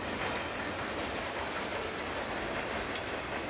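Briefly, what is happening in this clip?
Freight train cars (tank cars, boxcars and covered hoppers) rolling steadily past: continuous wheel-on-rail rumble with clickety-clack over the rail joints.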